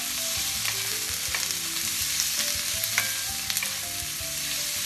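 Vegetables sizzling in a nonstick wok as they are stir-fried with a wooden spatula, with a few sharp taps and scrapes of the spatula against the pan.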